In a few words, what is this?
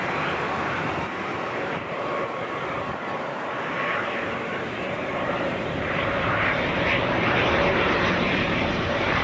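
airplane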